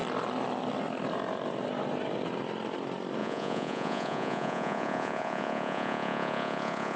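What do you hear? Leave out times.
Several mini bike engines revving, their pitch rising and falling and overlapping.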